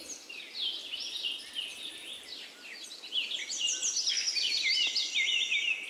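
Small wild birds calling faintly, many short overlapping chirps and whistles that grow busier and a little louder about halfway through.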